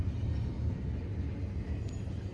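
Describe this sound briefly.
Double-stack intermodal freight train's well cars rolling past: a steady low rumble of steel wheels on rail.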